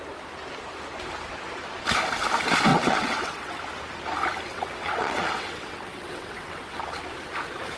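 Water splashing and sloshing as a person wades and reaches into a shallow, muddy river at the bank. The splashing is loudest about two seconds in, with a few smaller splashes after, over the steady rush of the flowing river.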